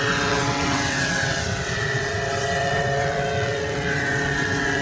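Multiplex FunCub RC plane's brushless electric motor and propeller whining steadily in flight, the pitch sinking slightly over the last few seconds.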